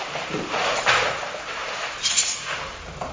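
Footsteps and the knocks and clicks of an apartment front door being opened and pulled shut, the loudest click a little before two and a half seconds in.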